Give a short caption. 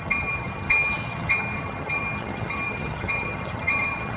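Loaded rail train approaching slowly behind an EMD GP40X diesel locomotive, its engine and wheels a steady low rumble.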